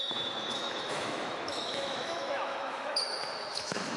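Indoor futsal play in an echoing sports hall: voices calling, high squeaks, and the ball struck with a sharp knock near the end.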